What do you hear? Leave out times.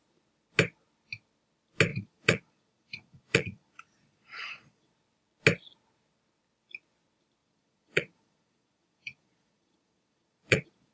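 Computer mouse clicking: sharp single clicks and quick double clicks at irregular intervals, with silence between.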